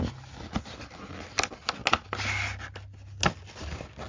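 Sticky tape being peeled off a cardboard card-game box, with scratchy rips and sharp clicks and taps as the box is handled; the longest rasping peel comes about halfway through.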